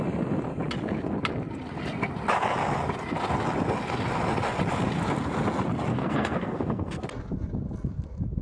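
Stunt scooter's hard wheels rolling over rough, cracked asphalt, with a few sharp clacks and wind on the microphone. The rolling noise thins out near the end as the scooter moves away.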